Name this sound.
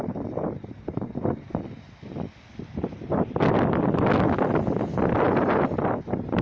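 wind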